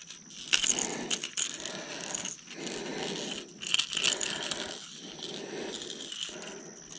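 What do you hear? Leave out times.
Handling noise as a smallmouth bass is unhooked over a landing net: irregular rustling with many short clicks and ticks.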